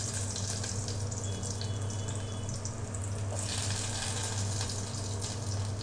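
Chopped onions sizzling in hot oil in a steel pot: a steady frying hiss with fine crackles, over a steady low hum.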